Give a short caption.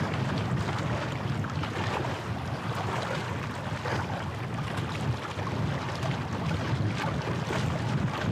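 Wind buffeting the microphone as a steady low rumble, over the wash of small waves at the shoreline.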